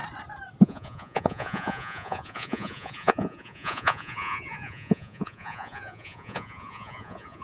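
Chickens clucking in the background, with a few sharp knocks as plywood panels are set on the box and handled.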